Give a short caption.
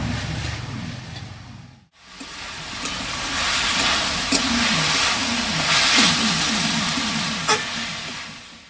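Metal spatula stirring and scraping drumstick flowers and green peas around a metal karai over a wood fire.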